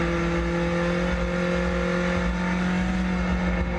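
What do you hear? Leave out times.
Chevrolet Cavalier street stock's engine under race power, heard from inside the cockpit. It holds a steady high pitch with a few brief dips and recoveries along the way.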